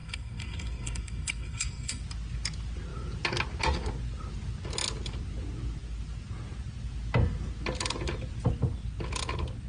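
Socket ratchet wrench working on a car wheel's lug nuts: irregular metallic clicks and clinks as the socket is fitted and the ratchet turned.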